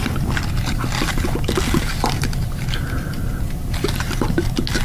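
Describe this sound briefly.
Close-miked ASMR scratching: dense, irregular crunchy scratches and taps from fingers working right at the microphone, mixed with soft, unintelligible whispering.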